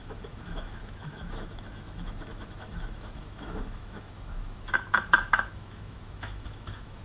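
Wide flat paintbrush dry-brushing paint onto a textured resin base: a faint scratchy rubbing of the bristles, with a quick run of sharp ticks a little over four and a half seconds in.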